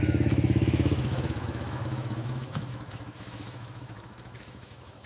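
Motor scooter engine passing close by, loudest a second or two in, then fading away as it rides off. A few sharp clicks sound over it.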